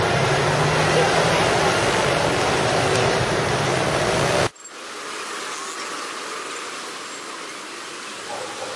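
Dense road traffic, with the steady rush of many engines and tyres. About four seconds in it cuts suddenly to quieter traffic noise.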